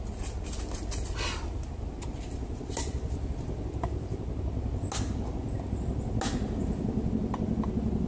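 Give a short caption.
Wood being chopped and split on a stump chopping block: five sharp, separate knocks.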